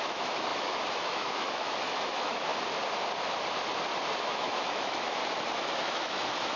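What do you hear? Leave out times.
Mountain river rapids rushing steadily over rock slabs, heard close up.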